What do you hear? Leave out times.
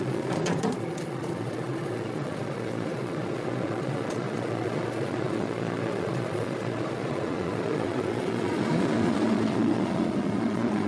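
Steady rush of running water in a stainless-steel kitchen sink, over a steady hum.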